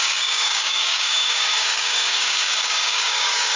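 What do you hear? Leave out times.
Electric sheep-shearing handpiece running steadily, its reciprocating cutter buzzing over the comb with a constant high whine.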